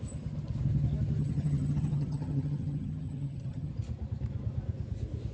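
A motorcycle engine running at low speed, with a steady fast pulse, picking up slightly about one and a half seconds in.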